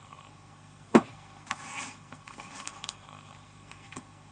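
Card stock being handled: one sharp tap about half a second in, then soft rustling and a few small clicks as a paper card box is worked closed.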